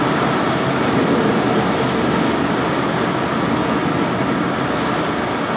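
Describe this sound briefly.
A 2010 Mazda 3's 2.0-litre four-cylinder, breathing through a Simota carbon-fibre short ram intake, heard from inside the cabin.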